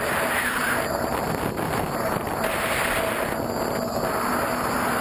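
Quadcopter's motors and propellers heard from its onboard camera in flight: a loud, steady rushing whine, with wind on the microphone, its pitch rising and falling.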